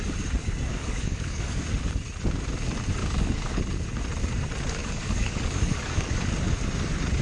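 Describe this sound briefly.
Wind buffeting the camera microphone and mountain-bike tyres rumbling over a packed dirt trail during a fast descent, with occasional knocks from the bike over bumps.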